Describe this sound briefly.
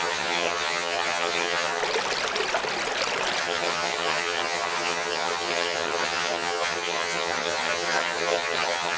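Steady rushing of running water, like a flowing stream, even and unchanging, with almost no low end.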